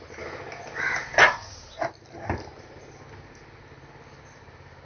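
A few light knocks and clinks of a metal spoon against an aluminium pressure cooker pot as the opened pot of beef is stirred, the loudest about one and a half seconds in.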